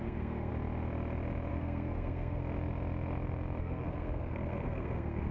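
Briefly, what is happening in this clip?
Go-kart engine heard from on board, running hard at high revs; its pitch drops sharply a few times as the throttle is lifted for corners and climbs again as it accelerates out.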